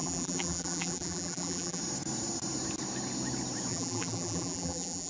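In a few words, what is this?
insects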